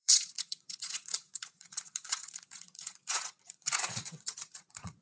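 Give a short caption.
Foil trading-card pack wrappers torn open and crinkled by hand.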